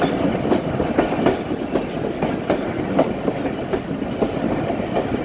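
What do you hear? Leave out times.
Passenger train coach running along the track, heard from its open door or window: a steady rumble of wheels on rail with frequent clicks and clacks over rail joints.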